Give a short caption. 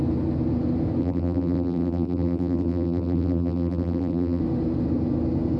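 Airliner cabin noise in flight: a steady engine drone and rush of air, with two low steady hum tones running through it.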